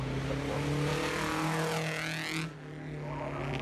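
Classic car's engine at high revs as the car passes close by at speed. The sound cuts off abruptly about two-thirds of the way in, and another engine is then heard more faintly.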